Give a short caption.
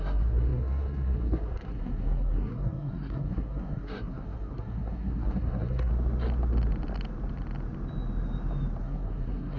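A car's engine and road rumble heard from inside the cabin as it pulls away and drives slowly.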